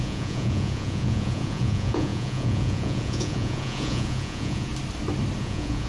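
Thin potato, tomato and hilsa curry simmering in a karahi, with a steady low sizzle. A metal spatula stirring it clicks against the pan a few times, loudest about two seconds in.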